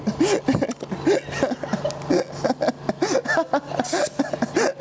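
Voices talking and chuckling over one another, unclear and not a single narrator, with scattered light knocks and taps throughout.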